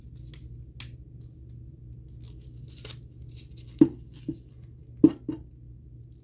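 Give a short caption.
Scattered sharp snaps and clicks as a blade cuts and pries a thin glued plastic sheet off the aluminium plate of a 2009 Apple keyboard.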